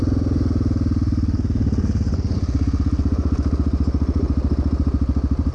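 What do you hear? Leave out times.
ATV engine running up close while the quad is ridden along a gravel track. The engine note shifts several times with the throttle and dips briefly.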